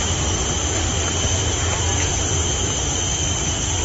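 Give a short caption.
Steady chorus of forest insects: a continuous shrill drone at several constant high pitches, over a low rumble.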